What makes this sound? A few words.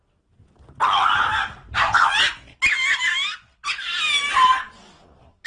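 dog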